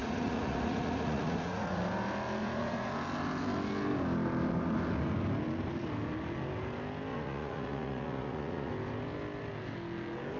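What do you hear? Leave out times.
Two vintage muscle cars, a first-generation Chevrolet Camaro among them, launching side by side from a drag strip start line and accelerating hard down the track.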